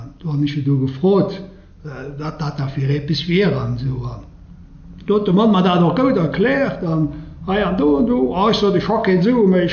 vianden, local dialect
A recording of the local Vianden dialect here spoken as an demonstration by Franz Klasen.
Stereo field indoor recording.
Vianden, lokaler Dialekt
Eine Aufnahme vom lokalen Viandener Dialekt, hier freundlicherweise vorgeführt und gesprochen in einer Demonstration von Franz Klasen. Stereophone Innenaufnahme.
Vianden, dialecte local
Un enregistrement du dialecte local de Vianden, aimablement présenté et prononcé par Franz Klasen. Enregistrement stéréo en intérieur.
Project - Klangraum Our - topographic field recordings, sound objects and social ambiences
Vianden, Luxembourg, 5 October 2011